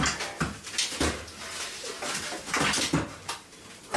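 A steel beam being lifted by hand into place against metal props, giving a run of sharp metallic clanks and knocks, loudest near the end, with short grunts of effort from the lifters.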